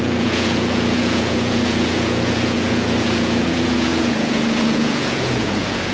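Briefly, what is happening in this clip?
Sea-Doo personal watercraft engine running at cruising speed over the rush of water.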